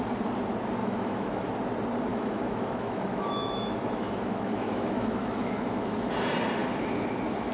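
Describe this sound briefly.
Passenger lift cab in motion.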